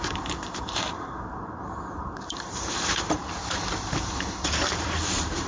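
Handling noise from a phone held in the hand: scattered clicks and rustles, with one sharp click about two seconds in.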